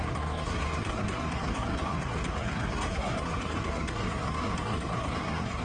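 A bus's diesel engine idling steadily, a low even hum that does not rise or fall.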